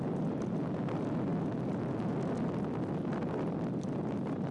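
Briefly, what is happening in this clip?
Wind buffeting the microphone over the rumble of bike tyres rolling fast down a dirt and gravel track, with scattered clicks and rattles from the ride.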